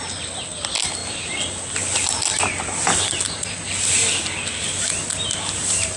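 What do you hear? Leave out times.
A small animal crunching and gnawing hard toast.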